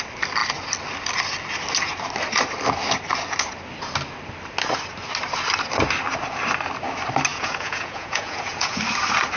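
Irregular, fairly quiet plastic clicks and taps, a dozen or so, from handling a small folding quadcopter and its remote controller as its arms are folded and both are set into a foam-lined case.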